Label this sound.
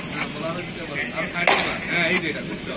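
cricket bat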